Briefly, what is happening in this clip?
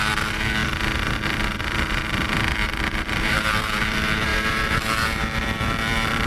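Yamaha RX-King two-stroke single-cylinder motorcycle with a stock-style Packing Power aftermarket exhaust, running at a steady pitch while cruising.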